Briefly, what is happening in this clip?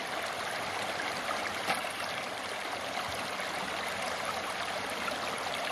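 Shallow stream running and rippling over stones and through the bamboo tubes of a fish trap, a steady rushing of water that shifts abruptly in tone several times.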